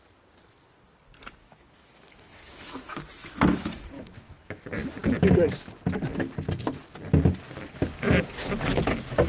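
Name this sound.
paddleboard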